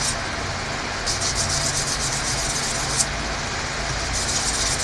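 A thin metal horn-button contact being rubbed back and forth on fine sandpaper, a scratchy hiss of quick strokes. It comes in spells with short pauses between: briefly at the start, then about a second in for two seconds, then again near the end. The contact is being cleaned to bring back the horn connection.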